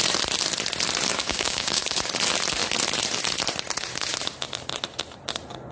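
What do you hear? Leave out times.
Firework-type incendiary charge burning, spraying sparks with a dense, rapid crackle and hiss.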